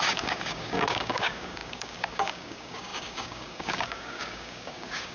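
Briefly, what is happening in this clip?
Handling noise.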